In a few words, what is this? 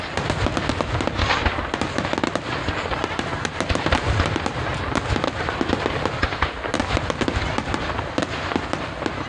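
fireworks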